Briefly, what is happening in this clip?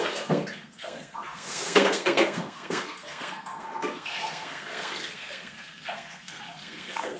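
Water being poured from a container through a funnel into a compact tractor's engine cooling system to flush out the old coolant.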